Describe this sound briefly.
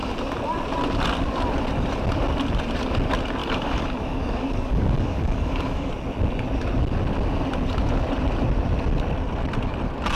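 Wind buffeting an action camera's microphone as a mountain bike rides down a dirt trail. Tyres rumble steadily, and the bike rattles and clicks sharply over bumps a few times.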